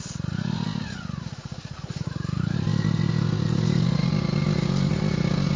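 Motorcycle engine running while riding. It eases off about a second in, then picks up again with a rising pitch and pulls steadily from about two and a half seconds on.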